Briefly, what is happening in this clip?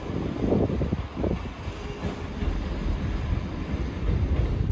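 Class 158 diesel multiple unit departing and moving away: a low engine and running rumble with a series of sharp clicks and knocks from the wheels.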